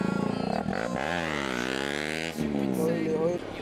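Motorcycle engine running, its pitch dipping and then climbing again over about a second and a half as the bike pulls away, with rushing wind noise over it. A man speaks briefly near the end.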